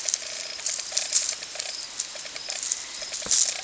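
Crinkly rustling of a tinsel-and-feather wand cat toy as it is swished about, in short irregular bursts that grow louder near the end, with a soft knock about three and a half seconds in.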